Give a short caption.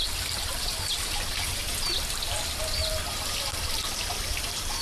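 Water trickling into a small fish pond, under a steady low rumble.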